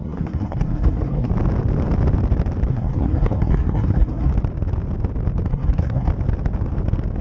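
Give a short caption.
Wind buffeting the microphone of a motorcycle at road speed, a steady low rush with the bike's running noise under it.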